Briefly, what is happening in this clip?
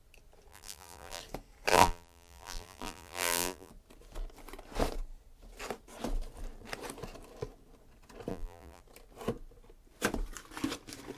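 Corrugated cardboard case being opened: packing tape slit and ripped, flaps pulled and scraped apart.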